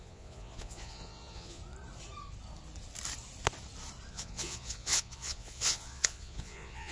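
Fresh cauliflower leaves being snapped and torn off the head by hand: a run of crisp snaps and leafy crackles in the second half, with several sharp cracks.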